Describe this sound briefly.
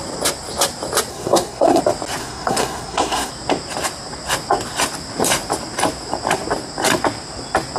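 Steady high-pitched insect chorus, with many irregular sharp clicks and knocks scattered throughout.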